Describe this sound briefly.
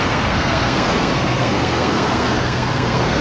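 Steady, even roar of a tornado's rushing wind.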